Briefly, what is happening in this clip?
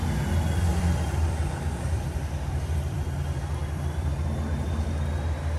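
Steady rain hiss over a continuous low hum.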